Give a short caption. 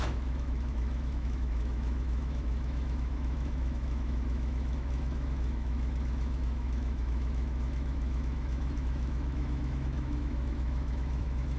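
The V8 engine of an International Loadstar CO-1700 cab-over truck idling steadily.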